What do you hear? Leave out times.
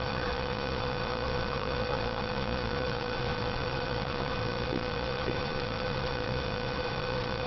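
A faint steady hum at one unchanging pitch, with a few faint ticks.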